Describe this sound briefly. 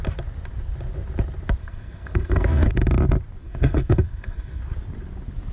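Pickup truck rolling slowly on a gravel road.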